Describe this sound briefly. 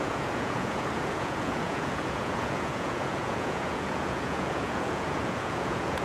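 Steady rushing of a nearby stream, an even, unbroken noise.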